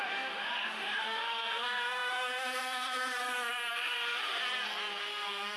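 Several radio-controlled racing powerboats running at high revs across a lake, their engine notes overlapping and rising and falling in pitch as the boats speed up and ease off.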